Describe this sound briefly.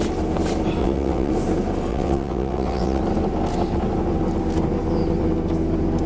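Boat engine running steadily, heard from the deck, with scattered clicks and knocks.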